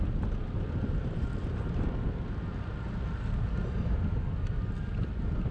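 Wind buffeting the microphone of a camera riding along on a bicycle: a steady low rumble.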